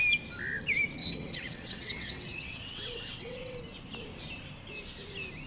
Dartington, Devon, UK - soundcamp2015dartington wren